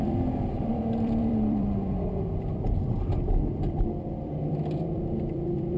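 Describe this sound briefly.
Lotus Exige S's supercharged 3.5-litre V6 heard from inside the cabin under hard driving, its engine note climbing and falling through the revs as it accelerates, shifts and slows for corners.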